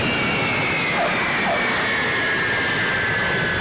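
Jet airliner's engines at full power on takeoff: a loud, steady roar with a high whine that slowly falls in pitch.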